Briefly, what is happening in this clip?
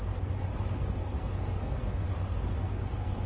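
Box truck cruising at highway speed, heard from inside the cab: a steady low engine drone under constant road and tyre noise.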